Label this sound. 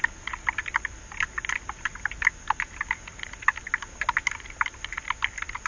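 underwater clicks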